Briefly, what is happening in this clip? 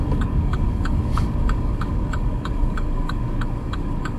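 Mini Clubman heard from inside the cabin while driving.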